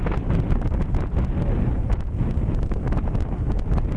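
Wind buffeting the microphone: a loud, steady low rumble with frequent small crackles.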